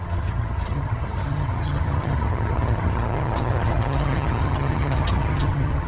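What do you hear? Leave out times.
Street noise.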